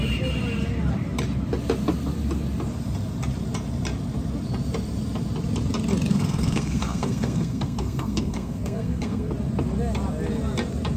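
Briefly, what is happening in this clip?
Oil and onions sizzling on a large flat street-stall griddle, with a metal spatula clinking and scraping against it in many sharp, irregular taps, over a steady low hum.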